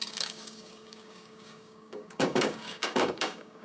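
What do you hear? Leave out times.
Steady faint hum of hospital equipment at a newborn's infant warmer, with scattered small clicks.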